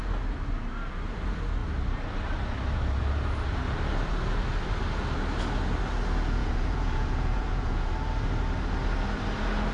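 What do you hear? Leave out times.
A car driving in traffic: a steady low rumble of road and engine noise.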